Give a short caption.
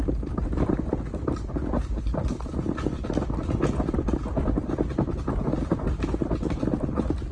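A wheeled garbage can being pulled along a dirt and gravel driveway, its wheels rattling and crunching in a steady, loud clatter, with footsteps.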